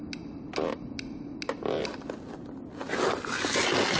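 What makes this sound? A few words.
knitting needles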